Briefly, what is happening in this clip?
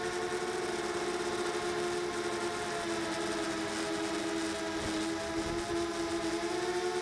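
Racing quadcopter's brushless motors and propellers, heard from the onboard camera.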